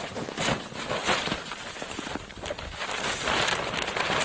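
Tent fabric panel being lifted and handled, rustling and flapping, with a sharp snap about a second in and a louder flurry of rustling near the end.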